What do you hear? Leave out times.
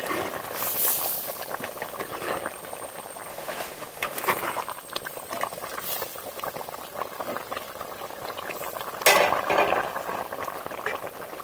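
Fish curry bubbling steadily as it simmers in the pot.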